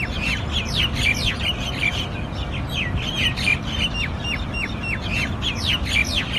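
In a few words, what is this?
bird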